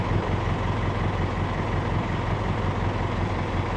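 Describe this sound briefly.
A combustion engine running steadily at one constant speed: an even, low hum with a rumble underneath that neither rises nor falls.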